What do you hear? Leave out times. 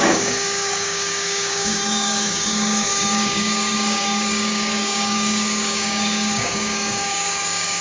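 DIY CNC router spindle running with a steady high-pitched whine as its small bit cuts 3 mm balsa sheet.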